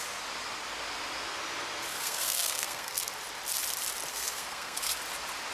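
Steady outdoor noise haze, with a series of short rustling bursts from about two seconds in. No cat yowls or growls can be made out.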